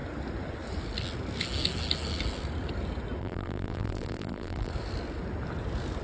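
Wind rumbling on the microphone over the steady rush of a shallow river, with a few faint clicks about one and a half seconds in.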